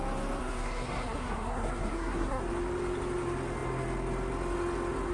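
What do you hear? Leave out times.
Fiat 640 tractor's four-cylinder diesel engine running steadily under load while pulling a plough through the soil.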